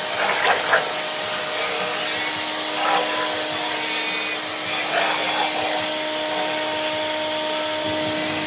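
Steady whooshing hiss throughout, with a few short growls from two dogs playing tug of war over a tire toy.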